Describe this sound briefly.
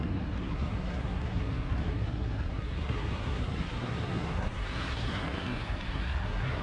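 Freefall wind rushing over a skydiver's camera microphone: a loud, steady roar of air buffeting the mic.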